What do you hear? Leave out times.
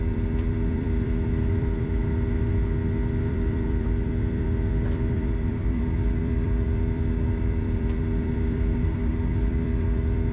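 Boeing 737-800's CFM56 jet engines at high thrust, heard inside the cabin: a loud steady roar with a deep rumble and a droning hum as the jet lifts off and climbs.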